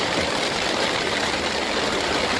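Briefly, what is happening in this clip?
Heavy rain drumming steadily on a car's roof and windscreen, heard from inside the cabin.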